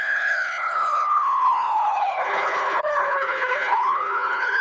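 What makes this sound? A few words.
siren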